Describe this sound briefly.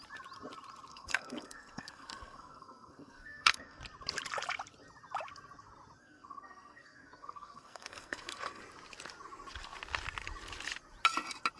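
Water sloshing and stones knocking in a shallow rocky stream.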